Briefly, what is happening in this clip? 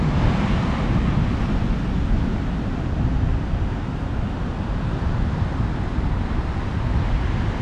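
Wind buffeting the microphone: a steady, loud rush with ragged low rumbling.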